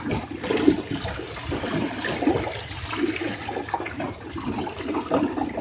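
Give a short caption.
Water gurgling and splashing irregularly against the hull of a small sailboat under way.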